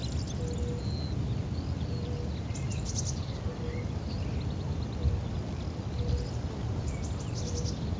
Morasko, Poligonowa Road - at the pond
Polska, European Union, 25 April 2013